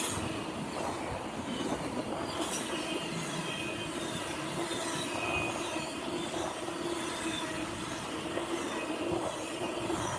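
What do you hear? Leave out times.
Double-stack intermodal freight train passing close by.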